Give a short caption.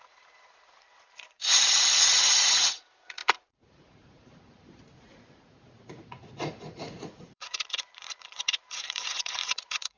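Hand work on a 6 mm steel plate.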